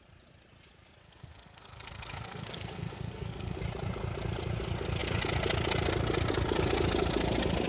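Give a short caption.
Passenger train passing.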